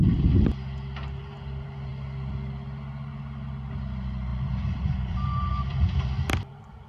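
Wind buffeting the microphone for about a second, then a vehicle engine running steadily at a low drone, with one short high beep a little before five and a half seconds in.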